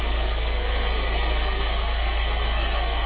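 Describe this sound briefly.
CB radio receiver with the squelch open: loud steady static and a low hum.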